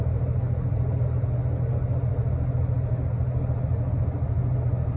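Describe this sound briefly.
Diesel log truck running down the road, heard from inside the cab: a steady low engine drone with road rumble.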